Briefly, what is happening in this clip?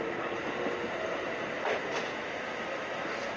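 Electric commuter train pulling away in a tunnel: its traction motors whine.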